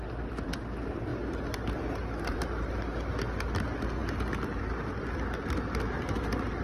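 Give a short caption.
Model train running past on its track: a steady motor hum with wheels clicking over the rail joints, growing louder as the cars come alongside.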